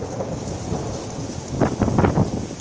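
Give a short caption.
Heavy thunderstorm rain pouring steadily.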